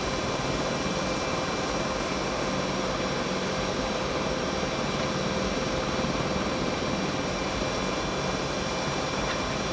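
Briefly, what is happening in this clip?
Steady whir of running machinery with several high whining tones held constant.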